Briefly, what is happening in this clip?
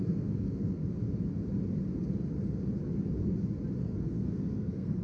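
Steady low cabin drone of an Embraer ERJ-190 airliner in flight, heard from a window seat: its General Electric CF34-10E turbofans and the airflow over the fuselage make a rumble with a hum in it that holds even throughout.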